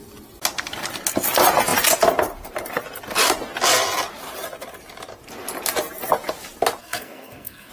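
Irregular clicks, knocks and rustles of a drain inspection camera's cable and case being handled with rubber gloves, starting about half a second in, with the loudest knock about one and a half seconds in.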